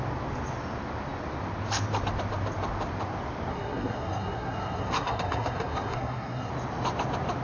Mountain blvd. Oakland - squirrel
squirrel and his "stress call" and the dogs and Barney - The Rooster /// plus some airplanes always passing above our heads